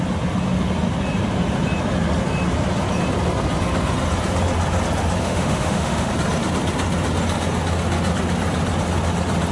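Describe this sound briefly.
Kubota combine harvester's diesel engine running steadily with a deep hum.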